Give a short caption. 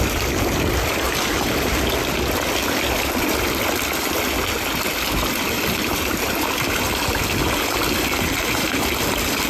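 Steady trickling and splashing of water, an even hiss with faint scattered ticks.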